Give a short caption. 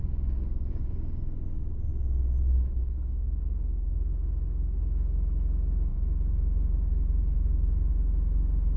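ADL Enviro400 double-decker bus's diesel engine running steadily under way, heard from on board as a loud low rumble.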